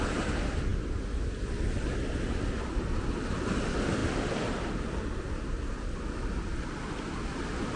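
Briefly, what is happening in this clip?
Sea surf washing up a sandy beach.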